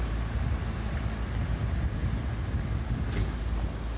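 Outdoor street noise: wind rumbling on the microphone over road traffic.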